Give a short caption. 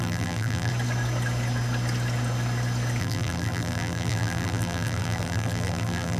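Steady trickling, pouring water circulating through a saltwater aquarium's refugium and sump, over a steady low hum.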